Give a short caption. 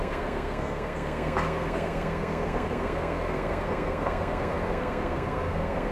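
A car driving along with steady engine and road noise, the engine's low hum shifting in pitch now and then.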